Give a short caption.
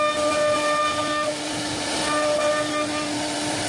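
CNC router spindle running with a steady whine as its bit carves a wooden panel.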